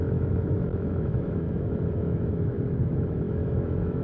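Yamaha NMAX scooter's single-cylinder engine running at a steady cruise, with an even whine over a low rumble of wind and road.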